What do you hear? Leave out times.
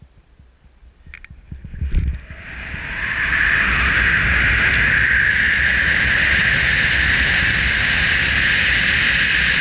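Freefall airspeed wind rushing over a helmet-camera microphone.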